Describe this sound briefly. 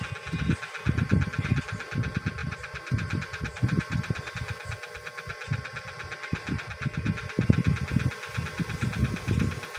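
A steady machine-like hum with a fast, even pulsing runs throughout. Over it come irregular low rumbles and bumps from hands handling the phone and pressing modelling clay right beside the microphone.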